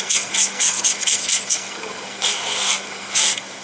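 Felt nib of a Stampin' Blends alcohol marker stroking across cardstock while colouring: a run of quick, short, faint scratchy strokes, then two longer strokes in the second half.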